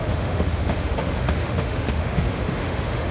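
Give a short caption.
Autorack freight cars of a slow-moving train rolling past on the rails.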